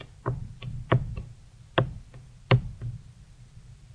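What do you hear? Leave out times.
A dozen or so faint, irregularly spaced taps and clicks of a stylus pen on a graphics tablet as lines are sketched.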